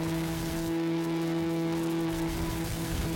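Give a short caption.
Electric motor and propeller of a Mini Skywalker FPV plane in flight, a loud steady drone that holds one pitch, with airflow rushing past the microphone that swells and fades as the plane banks and levels.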